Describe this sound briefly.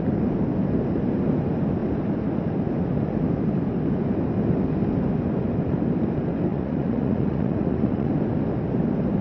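Steady rush of wind on the microphone of a Kawasaki Vulcan S 650 cruising at highway speed, with the bike's parallel-twin engine running evenly underneath. It is a constant low drone with no changes in speed or throttle.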